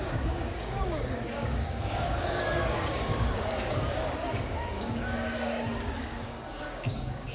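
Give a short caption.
Live game sound in a gym: a basketball bouncing repeatedly on the hardwood floor, with voices of players and spectators echoing around the hall.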